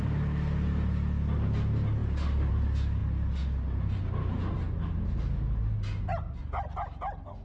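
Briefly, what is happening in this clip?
Diesel farm tractor's engine running as it passes close by with a trailer.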